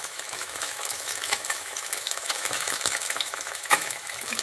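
Battered fish pieces sizzling in hot oil in a stainless steel frying pan, with frequent spitting pops and a wooden spatula moving them about as they fry to golden brown. A sharper knock comes about four seconds in.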